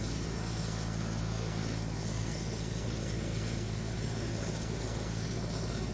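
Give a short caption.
Mi-17 helicopter running on the ground with its main rotor turning: a loud, steady turbine-and-rotor drone with a constant low hum.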